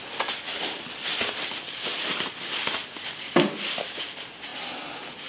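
Heat-resistant fabric grill gloves rustling and rubbing as a hand works into one and moves about, with a few soft knocks, the sharpest about three seconds in.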